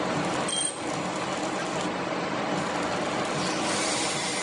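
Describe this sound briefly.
Steady running noise of heavy factory machinery.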